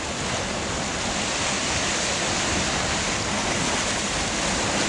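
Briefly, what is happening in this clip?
Sea waves washing and breaking onto a rocky, pebbly shore, as steady surf.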